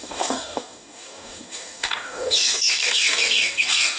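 Small birds chirping in quick, high, falling notes that start about halfway through and keep up densely, after a couple of faint knocks in the first second.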